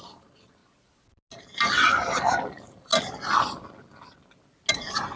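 Metal spatula clinking against a wok three times, each clink followed by a short scraping, stirring noise through the simmering fish curry.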